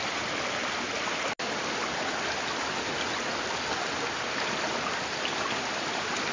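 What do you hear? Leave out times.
Steady rush of a flowing stream.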